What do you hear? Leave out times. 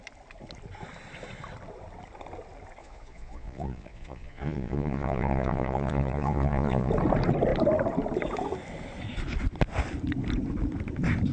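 Scuba regulator underwater.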